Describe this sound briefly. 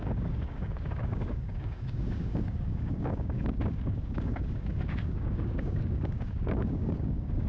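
Wind buffeting the action camera's microphone during a mountain-bike descent on a dry dirt trail. Under it are the tyres on dirt and frequent short clicks and rattles from the bike going over bumps.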